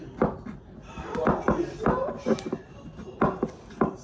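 A kitchen knife slicing a cucumber into rounds, with about six sharp, irregularly spaced knocks as the blade cuts through and strikes the countertop.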